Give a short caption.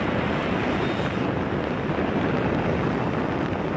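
Airbus A300-600F freighter's jet engines running with a steady roar as the airliner touches down and rolls out on the runway.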